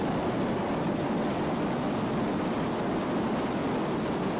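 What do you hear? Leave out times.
Battery-powered model UAV in flight: a steady rush of airflow and propeller noise.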